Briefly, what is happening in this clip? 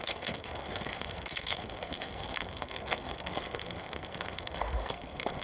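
A small fire being lit and fed with dry twigs and lichen.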